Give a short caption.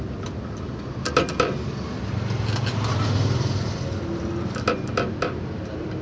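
Light metallic clinks of hand tools and brake parts on a truck's drum-brake assembly, in three quick clusters of three or four clinks, over a steady low rumble.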